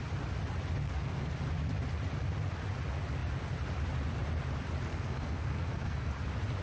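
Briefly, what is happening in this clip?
Steady rain pouring down on tree foliage, an even hiss of drops with a steady low rumble underneath.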